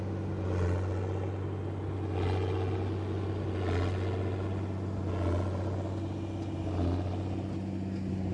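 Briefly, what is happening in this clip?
Massey Ferguson 7495 tractor running steadily under load while pulling a New Holland BB940 large square baler that is baling hay.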